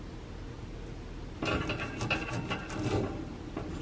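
Scouring pad scrubbing the bars of a metal wire oven rack, starting about one and a half seconds in: a scratchy rubbing made of many quick short strokes.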